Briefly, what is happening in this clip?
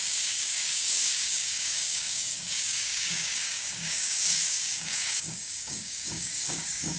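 Steam tank locomotive TKh 05353 starting away with a train.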